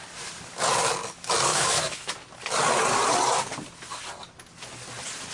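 Zippers on a fabric tent wall being pulled: three rasping zip strokes, about a half and one and a half seconds in, then a longer, louder one around two and a half seconds in.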